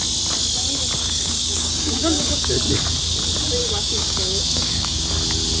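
A steady, high-pitched chorus of cicadas buzzing in the summer heat.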